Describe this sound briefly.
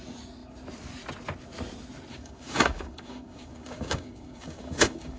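Electrical cable being pulled through a boat's cabinetry and hose locker: rubbing and rustling with several sharp knocks and clicks, over a steady low hum.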